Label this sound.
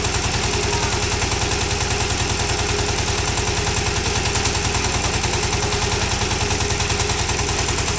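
diesel engine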